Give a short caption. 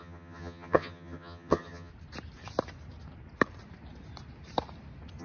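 Pickleball rally.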